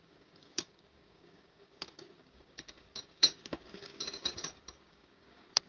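Scattered light clicks and clinks, thickest in the middle with the sharpest near the halfway point, some with a short glassy ring: bangles knocking together and against the sewing machine as hands move fabric under it.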